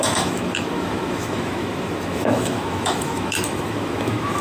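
A wooden rolling pin knocking and clicking lightly on a wooden board as small pieces of dough are rolled out: about five short, scattered taps.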